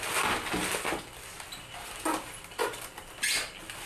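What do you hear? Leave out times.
Bubble wrap and plastic packaging crinkling and rustling in irregular bursts as an electric barbecue grill is pulled free of its wrapping.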